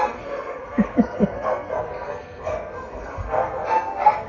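Dogs barking, with a quick run of three short barks about a second in.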